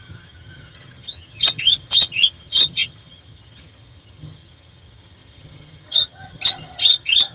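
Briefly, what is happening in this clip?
Orange-headed thrush singing in bursts.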